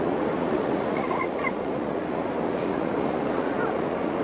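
Steady wash of ocean surf, an even rushing noise without breaks. Faint, brief high-pitched sounds come and go a little over a second in and again near the end.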